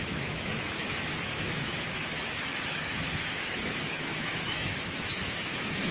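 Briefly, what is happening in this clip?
A large flock of grackles calling all at once from a treetop: a dense, unbroken din of many overlapping high-pitched calls.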